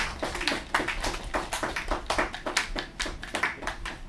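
Sparse applause from a small audience, a few people clapping unevenly, several claps a second, stopping near the end.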